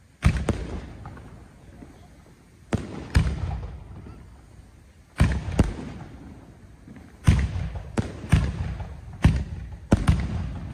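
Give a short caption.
Aerial firework shells bursting in a display: sharp bangs, each trailing off in an echoing rumble.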